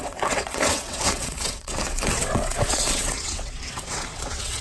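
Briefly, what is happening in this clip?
Plastic shrink wrap being torn and crumpled off a sealed trading-card hobby box.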